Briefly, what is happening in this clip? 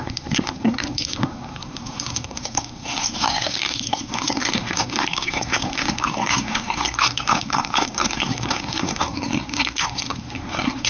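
Close-miked chewing and crunching of sauce-coated fried chicken.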